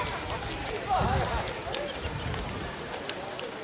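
Indistinct talking voices, loudest in a short stretch of speech about a second in.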